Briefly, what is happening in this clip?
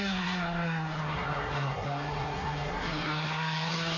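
Race car engine heard from inside the stripped cockpit, running at high revs that swing down and back up again and again through gear changes and corners.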